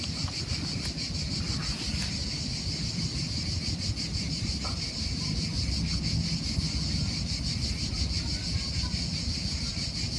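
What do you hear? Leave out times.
Steady chorus of insects chirring outdoors: a continuous high buzz with a fine, rapid pulse, over a low, uneven rumble of wind on the microphone.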